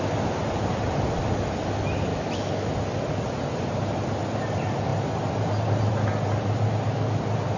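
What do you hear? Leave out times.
Outdoor ambience in a date palm grove.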